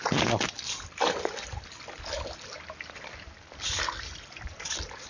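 Shallow water splashing and trickling as a fishing net is hauled through it. A burst of splashes about half a second in, then a few fainter splashes and drips.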